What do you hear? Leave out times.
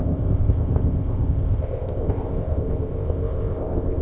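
Wind buffeting an action camera's microphone during a bicycle ride, with steady road rumble.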